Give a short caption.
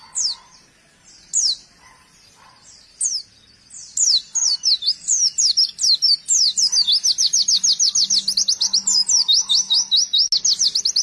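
White-eye (pleci) singing: scattered sharp chirps and sweeping whistles.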